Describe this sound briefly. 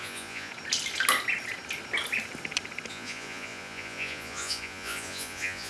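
Indian Runner ducklings paddling and dabbling in shallow bathwater: scattered small splashes and drips, with a few soft peeps.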